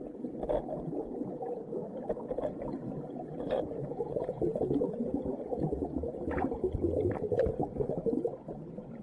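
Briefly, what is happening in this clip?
Underwater river sound: muffled water movement with scattered clicks and scrapes against rock.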